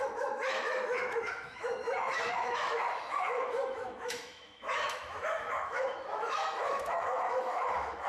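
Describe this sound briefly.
Many shelter dogs in their kennels barking at once, a continuous din of overlapping barks and yips.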